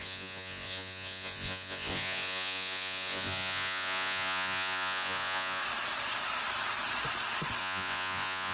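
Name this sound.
frying food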